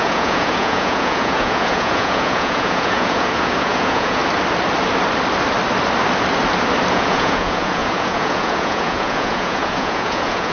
Siegburg, Deutschland - Starkregenschauer / Heavy rain
Starker Regenschauer in Siegburg auf dem Markt unter der Markise eines Cafés.
Heavy rain in Siegburg on the market under the awning of a café.